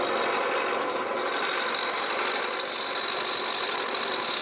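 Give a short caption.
Drill press running with an end mill milling a metal workpiece held in a cross-slide milling vise: a steady, loud cutting noise.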